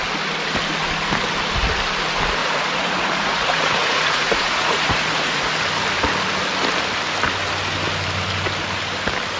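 Steady rushing of the Wedenbach, a small tufa stream running over little cascades, with a few faint short knocks.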